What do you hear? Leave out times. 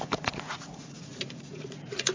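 Caulking gun being handled and squeezed to press silicone sealant onto a plastic glazing shim.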